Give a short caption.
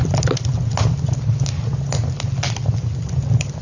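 Wood fire crackling.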